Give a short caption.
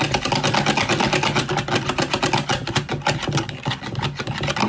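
Wire whisk beating homemade mayonnaise in a plastic bowl.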